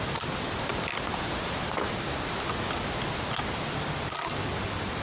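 About six sharp metallic clicks and clacks, with a quick cluster near the end, as a Thompson/Center Compass bolt-action rifle is loaded between shots: a cartridge and its magazine are handled and the bolt is worked.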